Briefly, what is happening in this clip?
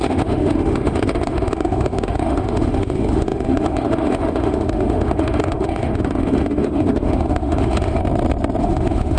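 Falcon 9 rocket's nine Merlin 1D engines during ascent.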